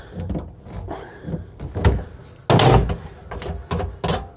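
Short knocks and clicks of pliers and plastic drain fittings as the top slip nut on a sink's plastic tailpiece is worked loose, with one louder knock about two and a half seconds in and a quick run of smaller ones after it.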